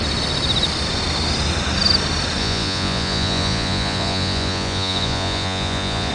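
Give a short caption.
Insects trilling steadily in a high, pulsing drone.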